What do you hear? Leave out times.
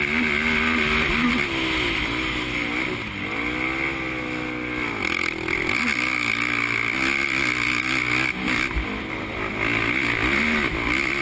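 Racing quad (ATV) engine heard from the rider's own machine, revving up and down as it accelerates and backs off along a rough dirt trail.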